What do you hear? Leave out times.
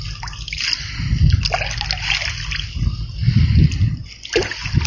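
Shallow water splashing and sloshing as hands pull a fishing net through it and grope in the water for fish, over a low uneven rumble.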